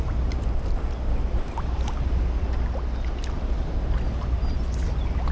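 Wind buffeting an outdoor camera microphone: a steady low rumble, with a few faint scattered ticks.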